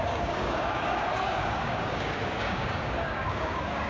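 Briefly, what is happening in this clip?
Ice hockey play echoing through an arena: sticks striking the puck and the puck banging against the boards in scattered sharp knocks, over a steady scrape of skates on the ice.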